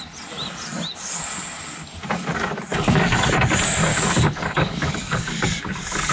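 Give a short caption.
A cat sharpening its claws on the weathered wooden boards of a shed.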